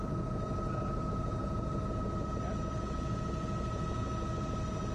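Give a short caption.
Cockpit noise of a Bell 206B JetRanger III helicopter in steady cruise: the Allison 250 turboshaft's constant high whine over a dense low rumble from the rotor and drivetrain, unchanging throughout.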